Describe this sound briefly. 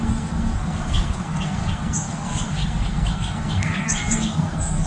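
Wild birds calling outdoors: many short, high chirps and a few brief whistles.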